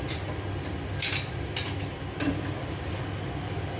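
Metal spatula scraping and clinking against a cooking pan in a few short strokes, over a steady low hum.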